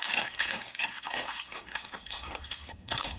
Sound effects > Animals
Malinois Belgian Shepherd dog eating a single chip (crisp), two takes. Cut point at 4seconds 16659samples. iPhone 15 Pro video recordings extracted via Audacity 3.7.5.